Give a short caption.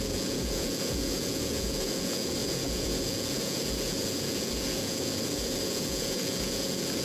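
Gas-fired metal-melting furnace burner running with a steady low roar, heating a crucible of cast-iron pieces.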